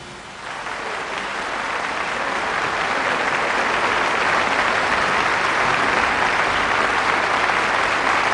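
The last chord of a big band dies away. About half a second in, audience applause starts, builds, and then holds as steady clapping.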